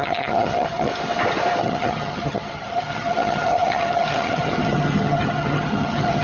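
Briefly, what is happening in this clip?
Locomotive-hauled passenger express train approaching and running past on a steel truss rail bridge.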